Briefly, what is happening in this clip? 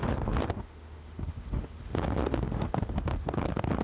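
Hero Hunk motorcycle's single-cylinder engine running on the move, heavily buffeted by wind on the microphone.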